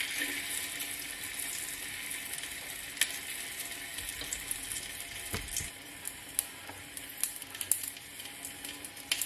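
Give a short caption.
A piece of dried fish frying in a little hot oil in an aluminium pan: a steady sizzle with frequent sharp crackles and pops of spitting oil.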